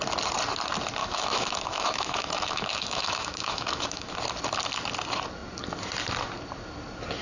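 Clear plastic parts bag crinkling as fingers handle it and pick small metal nuts and washers out of it. The crinkling is dense for about six seconds, then becomes sparse and quieter.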